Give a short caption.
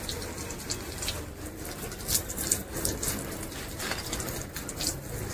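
Water sprayed from a garden hose, pattering and splashing faintly onto potted plants and a wet concrete floor.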